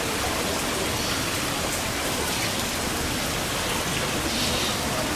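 Heavy typhoon rain pouring steadily.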